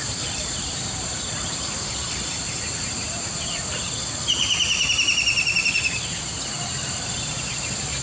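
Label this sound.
bird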